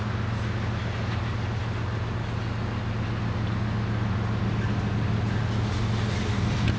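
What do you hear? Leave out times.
Steady low engine drone.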